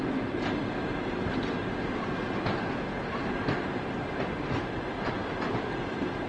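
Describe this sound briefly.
Passenger train coaches rolling slowly past the platform as the train pulls in, a steady rumble of wheels on rails.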